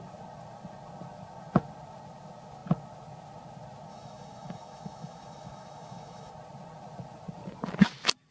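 A steady low hum with a sharp click about one and a half seconds in and another about two and a half seconds in. A cluster of louder clicks comes near the end, after which the sound drops out suddenly.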